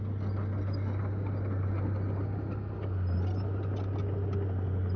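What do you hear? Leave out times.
Heavy diesel engine of earth-moving machinery running steadily with a deep drone, with scattered short clicks and knocks over it.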